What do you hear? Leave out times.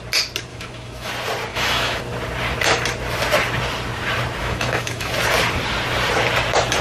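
Industrial sewing machine stitching a leather seat cover, with the clicks and rustle of the leather being fed and handled around it. The background hum changes abruptly several times as the sound cuts between short clips.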